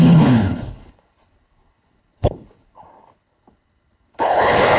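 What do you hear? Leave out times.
Dirt Devil Model 103 hand vacuum running, its fan-first motor and revolving brush roll picking up debris from fabric upholstery.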